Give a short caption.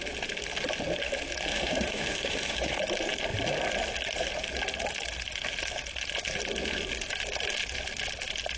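Underwater sound of a coral reef heard from a camera in the water: a steady watery hiss with dense fine crackling, and irregular low swooshes of water moving past the camera.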